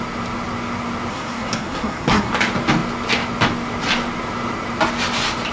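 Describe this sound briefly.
Cardboard pieces being handled and set down on a table.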